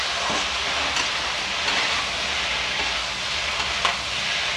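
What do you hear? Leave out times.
Okra, onion and tomato masala sizzling in a metal kadai over a high gas flame as it is stirred with a spatula.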